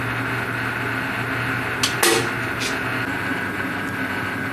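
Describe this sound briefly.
Steady hum of a powered-up CNC router setup at rest.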